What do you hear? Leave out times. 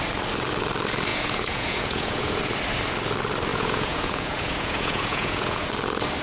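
Calico cat purring steadily while her head is stroked.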